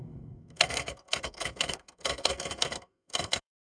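Typewriter keys clacking in quick runs of strokes, with two short breaks, stopping about three and a half seconds in.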